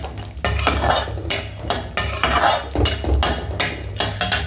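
A metal spatula scraping and knocking against a black riveted kadhai, about two or three strokes a second, as cashews and raisins are stirred while frying golden in ghee. The strokes stop near the end.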